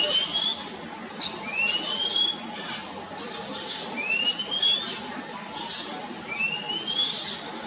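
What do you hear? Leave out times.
Oriental magpie-robin calling.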